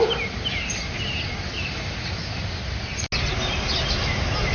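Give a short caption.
Outdoor birdsong.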